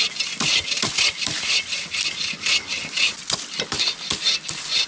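Firewood being worked or broken up: an irregular series of sharp wooden cracks and knocks, about three a second.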